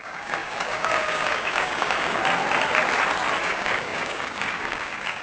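Applause: many hands clapping, fading in at the start and fading out near the end.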